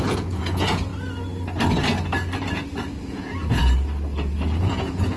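Komatsu PC210-8 excavator's six-cylinder diesel engine running steadily under hydraulic load, with a deeper surge about three and a half seconds in as the boom and bucket move. Several sharp metal clanks and short squeals from the bucket and its linkage working the soil.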